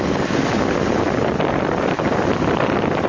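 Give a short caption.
Wind buffeting the microphone at the bow of a moving ship: a steady, loud rushing noise.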